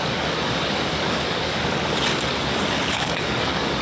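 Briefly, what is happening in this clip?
Small woodland stream tumbling over rocks in a steady rush. A few sharp clicks of camp cooking gear being handled cut through it.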